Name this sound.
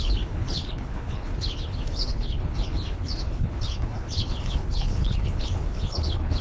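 birds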